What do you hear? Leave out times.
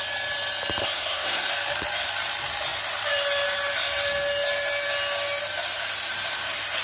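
Toy model train running on plastic track: its small electric motor whines steadily with a hiss, swelling for a moment as the train passes, with a few sharp clicks from the wheels on the track.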